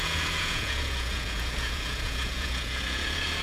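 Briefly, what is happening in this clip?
Adly Hurricane 320 quad's engine under way, its pitch rising and falling repeatedly as the throttle is opened and closed.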